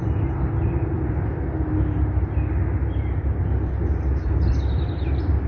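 Outdoor ambience: a steady low rumble with a faint hum, and scattered faint bird chirps, with a quick series of them near the end.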